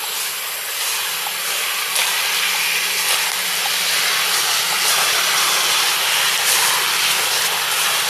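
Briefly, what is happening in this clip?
Steady hiss of outdoor ambience.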